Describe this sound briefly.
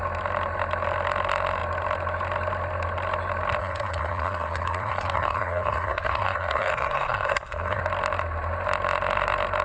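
Motorcycle engine heard from a camera mounted on the bike, running with wind noise while riding.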